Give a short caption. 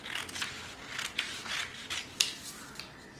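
Scissors cutting through a sheet of pattern paper: a long run of quick snips, broken by a few short pauses as the blade is repositioned along the pattern lines.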